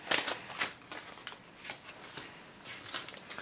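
Pokémon trading cards being handled and shuffled by hand: a run of short papery flicks and rustles, the loudest about half a second in, then fainter ones.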